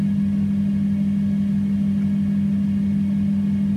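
Steady low machine hum, the even drone of a small electric motor running without change.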